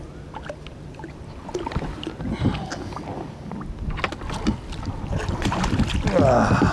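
Water and handling sounds on a fishing kayak: scattered knocks and clicks over a low wash, with a brief wavering tone about five and a half seconds in.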